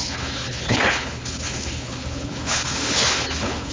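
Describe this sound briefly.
A knife sawing down the back of a red drum, rasping through the scales and skin in several short scraping strokes.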